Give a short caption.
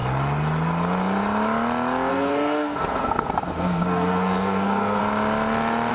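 Porsche 911 (991) Carrera flat-six engine through a stainless steel performance exhaust with its valves open, heard from beside the tailpipes: it accelerates hard in three rising pulls, each ending in an upshift with a quick drop in pitch.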